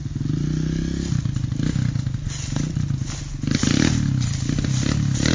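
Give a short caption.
Dirt bike engine revving up and easing off several times as the rider works the clutch for slow wheelies.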